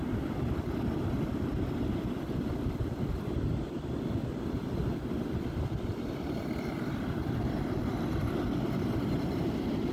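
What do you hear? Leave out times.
Steady rushing noise of ocean surf and wind.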